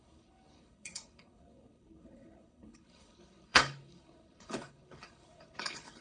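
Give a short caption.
Stainless steel shaker cups and the clamp of a milk tea shaker machine being handled: scattered metallic clicks and clinks.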